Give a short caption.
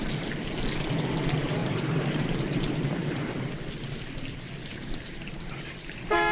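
Street background on an old film soundtrack: a steady hiss with scattered clicks.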